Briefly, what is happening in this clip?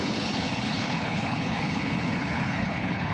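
Sukhoi Su-35 fighter jet engines running as the jets taxi and take off, a steady high turbine whine over a low rumble that changes abruptly between shots.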